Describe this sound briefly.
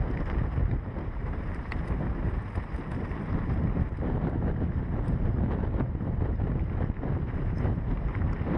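Wind buffeting the microphone while riding a Scott Scale 970 mountain bike along a dirt road, with the tyres rumbling and crackling over the loose gravel surface.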